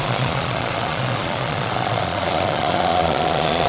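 Steady low mechanical hum, like a fan or appliance motor, over faint room noise.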